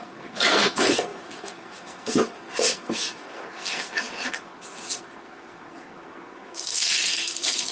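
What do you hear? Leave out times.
Thin plastic wrap around an essential oil diffuser rustling and crinkling as the diffuser is lifted out of its cardboard box and handled.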